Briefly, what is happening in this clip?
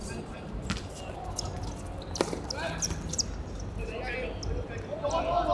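Football thumping as it is kicked and bounces on a hard outdoor court, in scattered sharp knocks.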